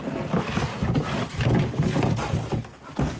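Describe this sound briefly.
White foam packing blocks squeaking and rubbing against a metal LED driver and the cardboard box as the driver is pulled free, with scattered knocks and rustles of handling.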